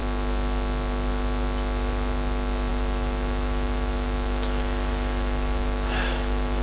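Steady electrical mains hum with a stack of evenly spaced overtones, at a low level. A faint soft sound comes about six seconds in.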